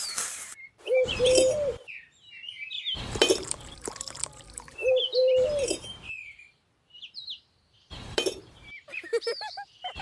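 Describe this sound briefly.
Farmyard sound.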